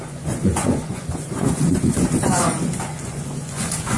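Young golden retriever mix puppies playing, with short puppy yips and one higher whining yelp about two and a half seconds in, over scattered light thumps and scuffles of paws and bodies.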